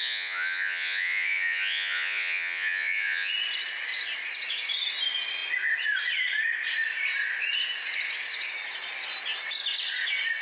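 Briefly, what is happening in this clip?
Dense chorus of many small birds chirping and twittering, short overlapping calls and quick sweeps in pitch, over a thin steady high tone.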